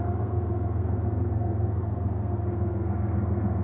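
Rear distributed-power GE ES44AC diesel locomotive of a freight train passing, its engine giving a steady, deep drone.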